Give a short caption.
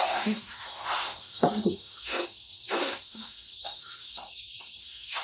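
Aerosol can of black spray paint sprayed onto a steel sheet in about eight short bursts.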